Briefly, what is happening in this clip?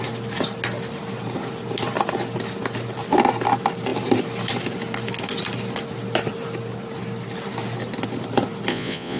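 Origami paper rustling and crinkling as hands fold and crease a lily model, with irregular light taps and scrapes of fingers pressing the folds flat.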